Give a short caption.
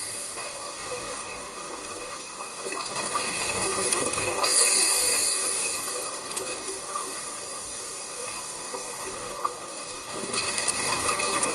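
Scuba diver breathing through a regulator underwater, heard through the camera's housing.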